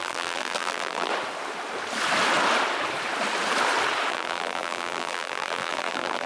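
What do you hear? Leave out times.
Small sea waves breaking and washing in at the shoreline.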